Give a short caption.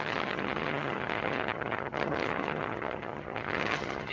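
Strong wind blowing across the microphone, a loud, gusty rush.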